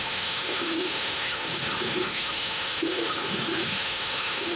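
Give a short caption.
Tap running into a sink while someone rinses cleansing balm off her face.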